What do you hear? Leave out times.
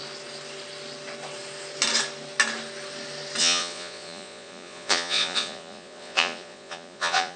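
Metal spatula clicking and scraping against a kadai as a frying paratha is lifted and turned in the oil.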